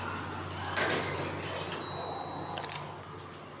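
Elevator car doors sliding open on arrival at a floor. The car's steady hum runs under it, a rush of door movement starts about a second in with a thin high whine for about a second and a half, and a couple of clicks come near the end.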